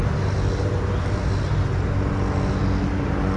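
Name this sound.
boat motor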